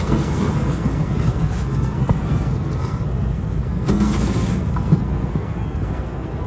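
Water vending machine's nozzle running water into a plastic gallon jug: a steady rush of water with a low rumble beneath it.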